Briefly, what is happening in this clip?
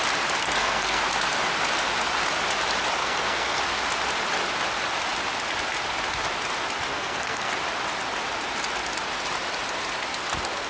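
A shower of rain mixed with small hail pattering steadily on a street and parked cars, as a dense even hiss that eases a little over time.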